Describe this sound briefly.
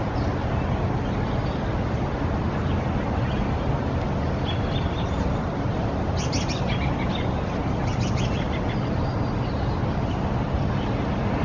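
Scattered short, high chirps from small birds over a steady low background rumble.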